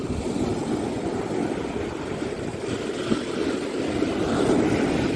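Strong sea waves breaking and surf rushing up the sand at the water's edge, with wind on the microphone. A steady rushing noise that swells to its loudest about four seconds in, then eases off.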